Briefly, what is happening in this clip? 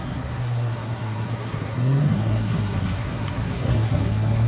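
Street traffic engines: a steady low engine drone.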